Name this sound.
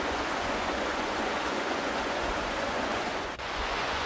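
creek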